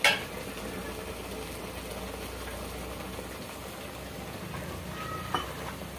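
Gravy sizzling as it cooks in an aluminium kadhai on a gas stove, a steady hiss, with two sharp utensil clinks near the start and another near the end.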